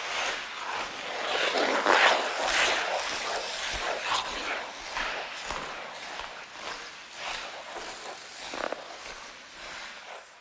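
Ice skate blades scraping and gliding across ice in repeated strokes, a rough hiss that swells and fades with each stroke. It fades out near the end.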